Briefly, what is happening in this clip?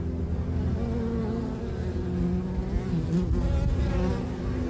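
Honeybees buzzing at a hive entrance.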